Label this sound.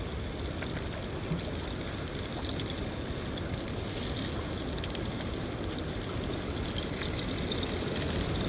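rain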